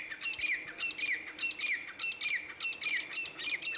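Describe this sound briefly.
Grey francolin calling.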